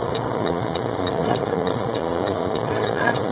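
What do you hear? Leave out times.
Noise inside a semi-truck's cab on the move: the truck's engine running steadily under road and rain noise from wet pavement.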